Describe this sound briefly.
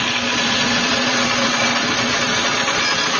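Horizontal metal-cutting band saw running, its blade cutting through stainless steel stock with a steady grinding hiss and a faint whine.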